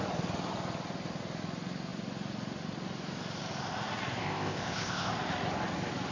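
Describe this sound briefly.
Motor traffic passing.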